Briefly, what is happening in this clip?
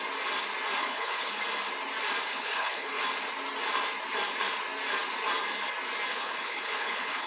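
Countertop electric blender running steadily as it blends a liquid papaya-and-milk shake.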